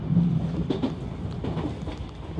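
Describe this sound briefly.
Enshu Railway electric train running, heard from inside the car.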